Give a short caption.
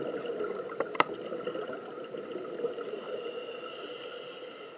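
Underwater sound of a scuba diver's breathing through a regulator.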